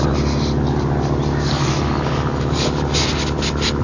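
An aeroplane flying over, a steady engine drone with an even pitch.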